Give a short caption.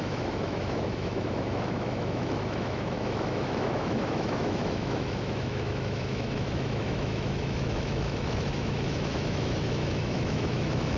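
Buell XB12Scg's air-cooled V-twin engine running under way, buried in heavy wind rush on the helmet-mounted microphone.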